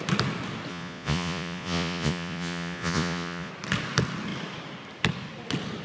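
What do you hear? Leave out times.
Basketball dribbled on a hardwood gym floor.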